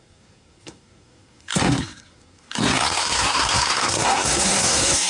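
Nitro RC car's two-stroke glow engine revving: a short blip, then a longer run of rising and falling revs as it takes off, ending with the pitch dropping as it pulls away.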